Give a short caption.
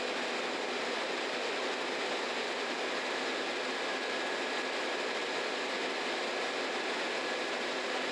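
EF65 electric locomotive's cooling blowers running with a steady rushing hum as the locomotive stands ready to depart.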